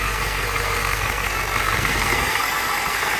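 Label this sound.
diesel engine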